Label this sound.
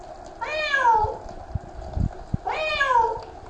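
cat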